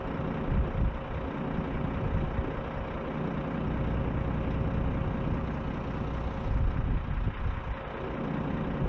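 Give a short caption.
Renault Kerax 380 DXi truck's six-cylinder diesel engine idling steadily while the truck stands still.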